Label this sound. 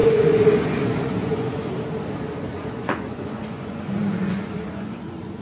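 road traffic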